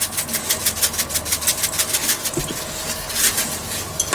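Salt shaker being shaken over a stainless steel bowl of cubed meat, the salt rattling out in a quick even rhythm of about seven shakes a second that stops about three seconds in; a couple of louder knocks follow near the end.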